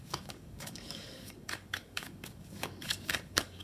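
A small deck of oracle cards being shuffled by hand: a faint, irregular run of soft flicks and snaps as the cards slide and tap against each other.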